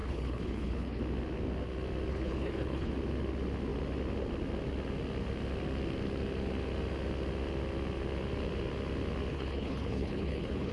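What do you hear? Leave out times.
Paramotor engine and propeller running steadily at flying throttle, with small pitch wavers.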